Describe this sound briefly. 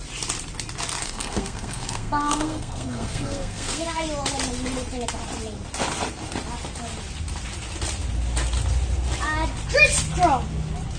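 Plastic snack packets crinkling as they are picked up and handled, with a young girl's voice alongside.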